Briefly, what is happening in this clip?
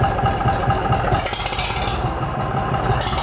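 Gardner 3LW three-cylinder marine diesel running steadily at idle on a test stand, with an even, rapid firing beat and some rattle.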